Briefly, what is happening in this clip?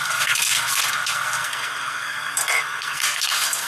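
Plastic packet of a freeze-dried miso soup block being torn open and unwrapped by hand.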